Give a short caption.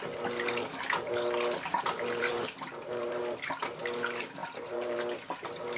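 Electrolux Premium Care LWI13 washing machine in its first rinse.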